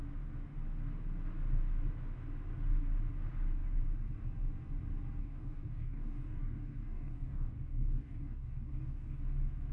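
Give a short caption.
Heavy wind noise on the microphone over a low road rumble from a Mercedes-AMG A45 driving along a rough mountain road, the engine and exhaust barely heard beneath it.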